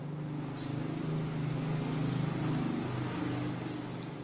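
A passing motor vehicle's engine: a low hum that grows louder through the middle, then fades near the end.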